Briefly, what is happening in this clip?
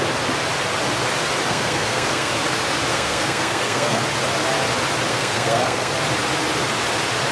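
Steady rush of a large artificial waterfall pouring into a swimming pool.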